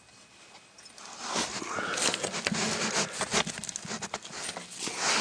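Handling noise as a rusty pipe is gripped and worked by hand over gravel: scraping and many irregular clicks, starting about a second in.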